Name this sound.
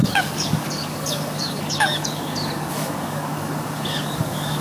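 waterbird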